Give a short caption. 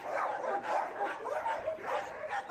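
Dogs barking and yipping, many short calls overlapping almost without a break.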